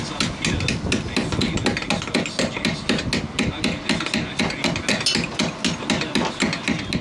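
Hammering: rapid, evenly spaced sharp strikes, about four to five a second, keeping up a steady rhythm.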